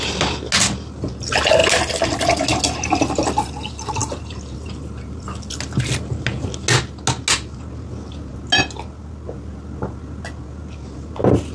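Scattered wet mouth clicks and lip smacks, close to the microphone, with a short spell of wet mouth noise about one and a half seconds in.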